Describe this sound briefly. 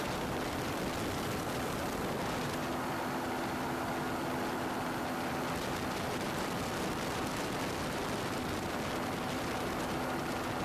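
Powered parachute's engine and propeller running steadily in flight, loud, with wind rushing over the microphone.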